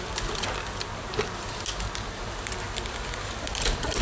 Sound effects > Animals
20250905 18h36 Gergueil - Birdfeeder A-B 1m DJI3
Subject : A A-B 1m wide recording of a bird-feeder in Gergueil. Mics were both about 1m away from feeder but up a tree where the birds hang out. Date YMD : 2025 September 05 around 18h36 Location : Gergueil 21410 Cote d'or France Hardware : DJI mic 3 A-B configuration, internal recording original. Weather : Little wind, some clouds nice temp but on the cold side. Processing : Synced trimmed and normalised in Audacity. Notes : They're eating sunflower seeds :) Tips : ITD stereo, not suited for speaker audio.
Cote-dor, 21410, flaps, MIC-3, picking, A-B, France, ITD